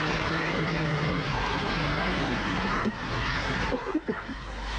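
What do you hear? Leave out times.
City street ambience: a steady rushing wash of traffic and splashing fountain water, with a low hum.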